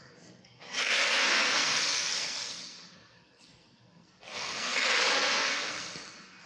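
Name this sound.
air noise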